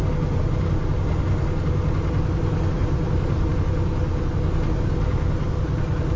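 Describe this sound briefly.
Peterbilt semi truck's diesel engine and road noise heard from inside the cab, a steady low drone while cruising at a constant speed.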